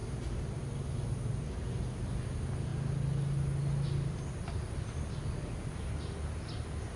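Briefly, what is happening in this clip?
Trilling shrike-babbler (Pteruthius aenobarbus) singing.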